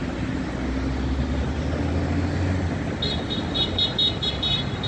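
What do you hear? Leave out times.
Busy street traffic driving past.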